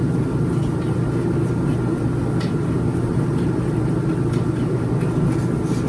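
Steady low room hum, with a few faint clicks and taps as a cup holder is fitted onto a walker.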